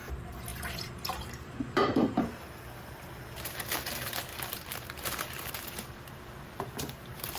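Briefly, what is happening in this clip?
Kitchen sounds: a tap running in bursts and a pot being scrubbed and rinsed in a stainless steel sink, with several loud clanks and knocks of the pot and utensils.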